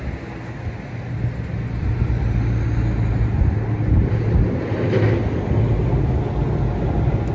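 Boat motor running with a steady low hum and rumble, getting louder about one and a half seconds in, with a brief brighter noise a little past the middle.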